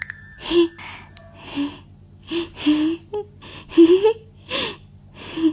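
A woman's voice in a run of short, sharp gasping breaths, some carrying a brief voiced cry, about ten in six seconds; the loudest comes about four seconds in.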